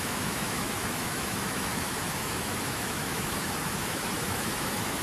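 Fast whitewater mountain river rushing over boulders, a steady, even wash of water noise, with a momentary dip in level near the end.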